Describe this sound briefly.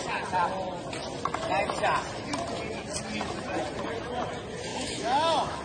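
People talking and chattering, with a few sharp smacks as the ball is punched and strikes the wall in play.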